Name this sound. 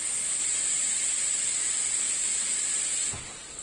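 water faucet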